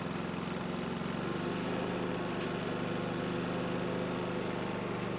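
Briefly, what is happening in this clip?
Cummins Onan P4500i inverter generator pull-started with one pull of the recoil cord: a short rattle as it turns over.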